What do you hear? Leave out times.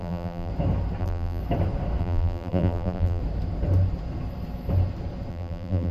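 Running noise of a 285-series electric sleeper train heard from inside a passenger compartment: a steady low rumble with scattered short clacks of the wheels on the rails.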